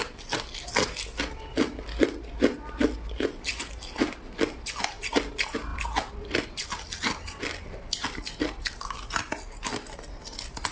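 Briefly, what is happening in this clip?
Hard ice cubes being bitten and chewed: a quick, uneven run of sharp cracks and crunches as the ice breaks between the teeth.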